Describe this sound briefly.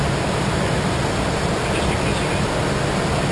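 Steady rushing noise inside a jet's cockpit in flight: airflow and engine noise at a constant level.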